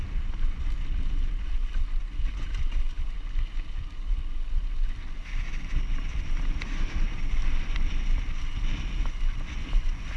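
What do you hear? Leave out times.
Mountain bike riding fast on a dirt track, heard from a camera on the rider: wind buffeting the microphone over a steady low rumble of tyres on the dusty gravel surface.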